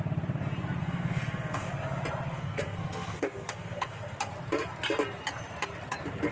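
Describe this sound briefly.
Busy street-market din: a crowd of voices over a steady motor-traffic hum.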